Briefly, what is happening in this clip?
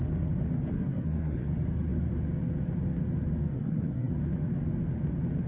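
Cabin noise of a Boeing 737 MAX 8 on its takeoff run, heard over the wing: its CFM LEAP-1B engines at takeoff thrust give a loud, steady low rumble with a faint steady tone, and the wheels rattle on the runway.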